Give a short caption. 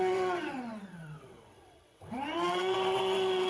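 Small electric air pump for an inflatable running in two bursts: each time the motor spins up to a steady whine.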